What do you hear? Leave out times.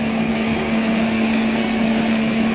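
Diesel engine of a stationary passenger train running steadily at idle: a constant drone with a steady low hum and a hiss above it.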